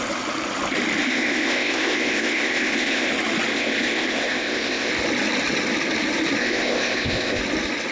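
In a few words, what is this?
stream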